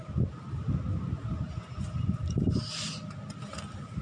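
Irregular low rumble and knocks of wind and handling on a handheld camera microphone as the camera is swung around, with a brief hiss about three seconds in.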